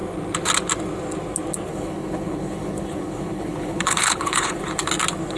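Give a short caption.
Plastic building bricks clicking and rattling as they are handled and pressed together by hand.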